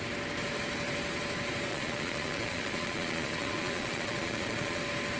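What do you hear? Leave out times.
Newly fitted blower motor in a Trane air handler starting up.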